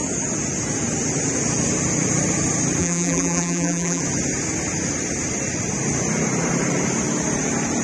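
A motor scooter passing and pulling away along the road, its small engine running steadily, under a steady high hiss.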